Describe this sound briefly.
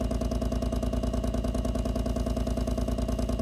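A loud pump running steadily, heard close up by a microphone inside the same box: an even, unchanging hum with a rapid fine pulse.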